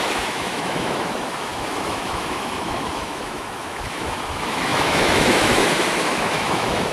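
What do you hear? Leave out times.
Small waves washing up a sandy beach.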